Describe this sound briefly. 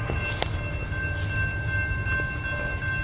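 Railroad grade-crossing warning bell ringing steadily while the crossing gates lower, signalling an approaching train, over a low rumble.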